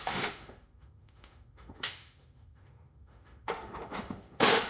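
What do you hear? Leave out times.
Irregular metal clanks and knocks of hand tools working on a riding-mower deck while its pulley spindle hubs are taken out, with a few short runs of three or four harder strikes.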